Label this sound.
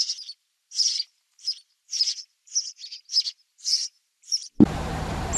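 house sparrow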